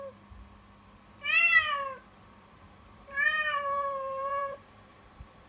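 Young cat meowing loudly three times in anguished, drawn-out calls, each rising then falling in pitch, the third the longest.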